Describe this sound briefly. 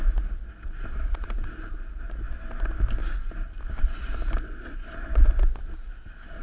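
Skis scraping and chattering over chopped-up snow in uneven surges, with wind buffeting a GoPro's microphone in a low rumble, heard muffled through the camera.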